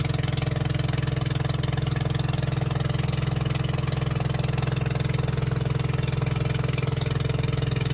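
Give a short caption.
Engine of a motorized outrigger boat running steadily under way, an even drone, with water rushing past the hull.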